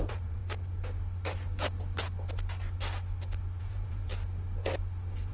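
Pneumatic brad nailer firing brads into plywood: a quick, uneven series of a dozen or more sharp clicks, about two a second, over a steady low hum.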